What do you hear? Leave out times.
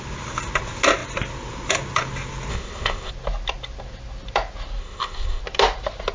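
Handling noise from a small plastic Godox LED64 video light: irregular sharp clicks and knocks of hard plastic parts being fitted and moved, with a few louder snaps.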